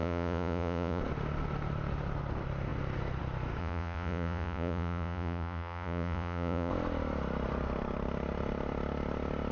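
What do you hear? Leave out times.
Bajaj Dominar 400's single-cylinder engine running through an Akrapovic-style slip-on muffler, with the catalytic converter replaced by a resonator, cruising steadily at highway speed.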